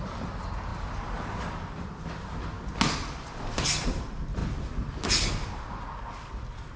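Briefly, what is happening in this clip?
Boxing sparring.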